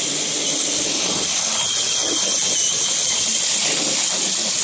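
Tap water running from a faucet in a steady stream into a basin of bubble-bath foam, an even splashing hiss with a thin high tone held through it.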